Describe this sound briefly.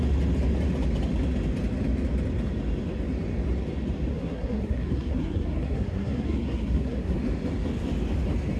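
Freight train covered hopper cars rolling past at close range: a steady rolling rumble with wheel clatter on the rails.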